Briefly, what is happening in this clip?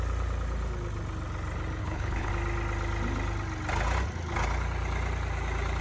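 Ford 555A loader backhoe's 3.3-litre three-cylinder diesel engine running.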